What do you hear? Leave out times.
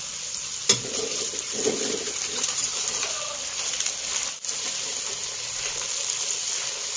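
Peanut rempeyek crackers deep-frying in hot oil in a stainless steel wok, a steady sizzle. A metal spatula scrapes and taps against the wok a few times as it turns the crackers.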